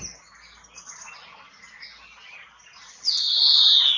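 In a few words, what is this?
greenfinch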